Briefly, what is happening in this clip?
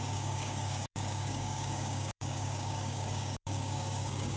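A vertical hydraulic hay baler's power unit runs steadily, its electric motor and hydraulic pump giving a constant low hum.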